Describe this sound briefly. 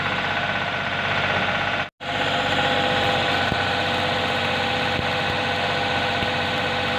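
Electric arc welding on steel plate.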